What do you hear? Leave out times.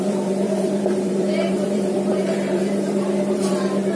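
A steady low electrical hum.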